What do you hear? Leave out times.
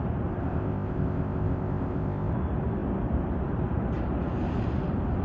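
Steady low rumble of distant city traffic.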